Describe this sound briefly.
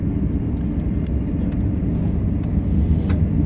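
Cabin noise inside a Thalys TGV passenger car running at speed: a steady low rumble from the wheels and running gear on the track.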